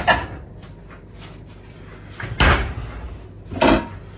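A plate being fetched from a kitchen cupboard: a cupboard door opening and shutting and crockery knocking, heard as three short sharp knocks, the loudest about two and a half seconds in.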